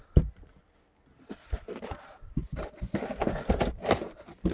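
A glass beer bottle set down on a table with a sharp knock, then rummaging in a cardboard delivery box: packaging rustling, with scattered knocks as bottles are handled, the last knock near the end.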